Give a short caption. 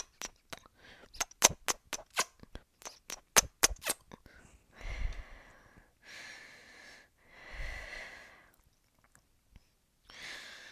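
ASMR mouth sounds close into a lavalier microphone: a long run of sharp, wet mouth clicks and lip pops. These are broken by a few breathy puffs of air onto the mic.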